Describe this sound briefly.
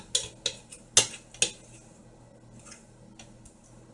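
Metal kitchen utensil clinking against dishes while working cake batter.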